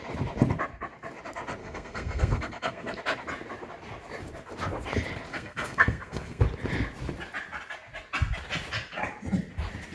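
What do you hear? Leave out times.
Double merle Koolie puppy panting hard during excited play.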